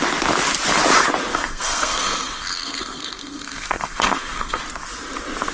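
Dry grass rustling and crunching under hands as a fish is handled and unhooked with pliers, with many small crackles and one sharp click about three and a half seconds in.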